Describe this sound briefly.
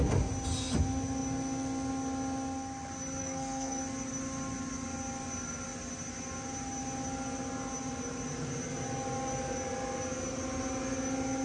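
Mazak SQT-200 CNC lathe, powered up.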